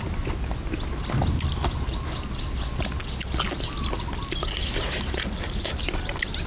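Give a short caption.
Close-up mouth sounds of eating: irregular sharp clicks and smacks of chewing, at times in quick clusters. Behind them runs a steady high-pitched chirring.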